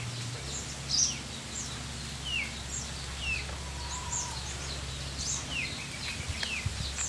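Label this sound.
rooster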